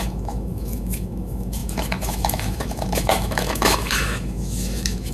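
A small cardboard jewellery box being handled and its lid worked off: light scrapes and rustles, with a sharp click a little past halfway.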